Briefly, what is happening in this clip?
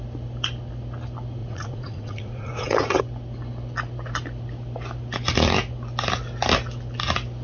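A person chewing and crunching food close to the microphone over a steady low hum.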